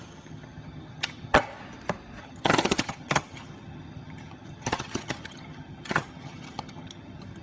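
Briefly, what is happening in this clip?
Paper food box and clear plastic takeaway tray being handled and opened: scattered clicks, taps and rustling.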